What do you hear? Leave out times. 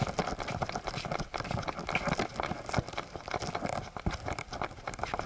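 Siberian husky walking on a wooden boardwalk: a fast, continuous clatter of paws and claws on the boards, picked up close by a camera strapped to its back, mixed with the rubbing and knocking of the mount against the dog's fur and harness.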